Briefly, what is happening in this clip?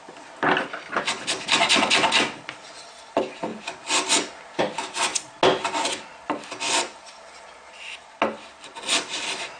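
Hand planes shaving wood in irregular strokes, mostly short with a few longer passes: cleaning the assembled bridle joint flush.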